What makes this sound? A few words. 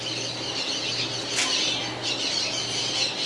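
birds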